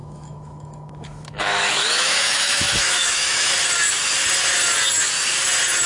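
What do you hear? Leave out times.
Angle grinder with a 115 mm toothed steel rasp disc (ROTAREX Black Mamba R2/115+) grinding and milling wood.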